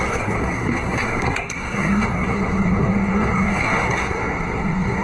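A few sharp plastic clicks and knocks a second or so in, as the Ram 1500 crew cab's rear fold-out floor panel and in-floor storage bin lid are handled, over a steady low hum.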